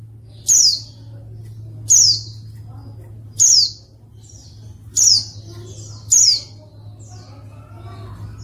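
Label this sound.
white-eye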